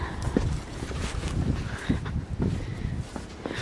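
Footsteps of boots wading through deep, fresh snow: a run of soft thuds, a few a second. It opens with a short rising yelp from the walker as she steps into a drift.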